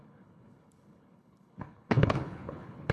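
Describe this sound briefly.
Aerial firework shells bursting.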